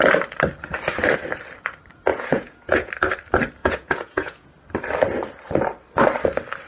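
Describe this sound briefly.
Hands mixing raw ground beef with rice and seasonings in a plastic bowl: irregular short squishing noises with small clicks.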